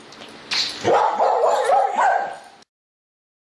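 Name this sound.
dog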